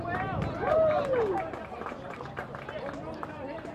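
Soccer players shouting and calling to each other during play, several voices overlapping, with one long, loud call about a second in that rises and then falls in pitch.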